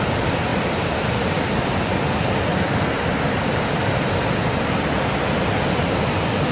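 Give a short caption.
A wide, multi-tiered cascade waterfall rushing steadily over rock ledges, an even, unbroken roar of falling water.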